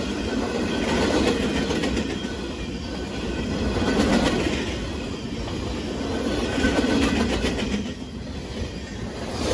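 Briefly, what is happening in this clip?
Freight cars of a BNSF manifest train rolling past at a grade crossing.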